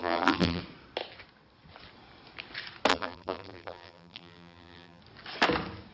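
An all-weather floor mat being handled against its cardboard box: a scraping rustle about half a second in, a few short sharp knocks, and a louder scuff near the end.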